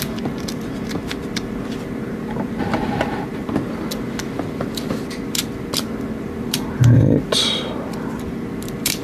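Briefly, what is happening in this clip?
Scattered small metallic clicks and taps from a brass mortise lock cylinder and its key being handled and turned while the plug is worked out of the housing.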